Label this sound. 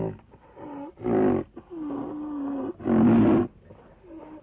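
animal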